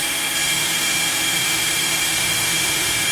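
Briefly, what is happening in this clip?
RC model helicopter running in flight, its motor and rotor drive giving a loud, steady high-pitched whine with a constant pitch, heard from inside the fuselage.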